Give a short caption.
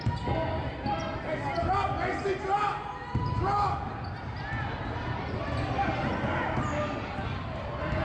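A basketball being dribbled on a hardwood gym floor, with players and spectators calling out and chattering throughout, echoing in a large gym.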